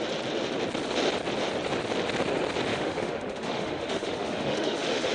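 Cyclocross bike ridden fast over bumpy grass, rattling and clattering steadily with many sharp clicks, heard through a camera mounted on the bike or rider.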